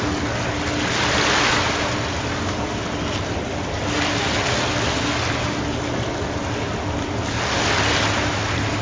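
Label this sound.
waves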